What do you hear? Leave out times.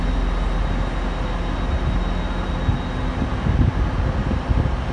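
LNER Azuma high-speed train pulling slowly out along the platform, with a steady high whine over the rumble of its wheels on the track.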